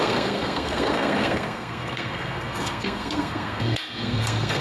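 A sliding patio door rolling open with a brief rush of noise, then handling of a Weber portable gas grill: a few sharp clicks and knocks, the loudest about four seconds in.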